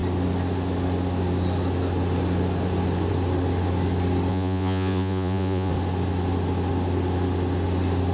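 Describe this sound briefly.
Steady drone of a Bombardier Dash 8 Q400's turboprop engine and six-bladed propeller, heard inside the cabin during the climb after takeoff: a strong low hum with evenly spaced steady tones above it and a rushing hiss.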